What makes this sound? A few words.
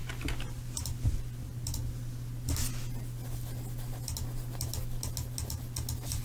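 mouse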